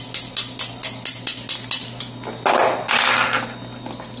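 Light metallic taps, about four a second, as the trigger pin is worked out of a Rossi Gallery .22 rifle's trigger housing, followed a little later by a louder scraping clatter of small steel parts.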